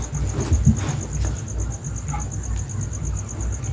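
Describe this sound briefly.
Crickets chirping steadily, a fast even pulsing trill.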